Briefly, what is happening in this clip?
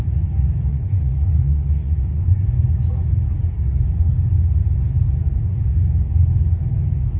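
Steady low rumble of background noise with no clear pitch, and a few faint small ticks above it.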